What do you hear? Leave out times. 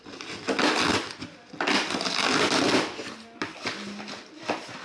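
Cardboard shipping box being torn open by hand.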